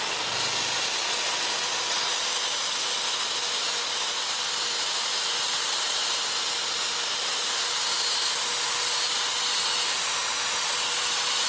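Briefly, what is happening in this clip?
Handheld power tool spinning a small sanding disc against the steel of a double-bit axe head, sanding off rust and the top layer of metal.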